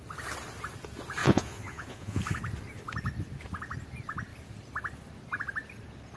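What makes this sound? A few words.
bird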